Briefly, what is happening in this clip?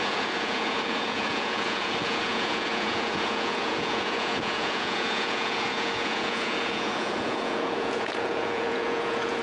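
Steady running noise of a fishing boat's engine mixed with wind and water noise.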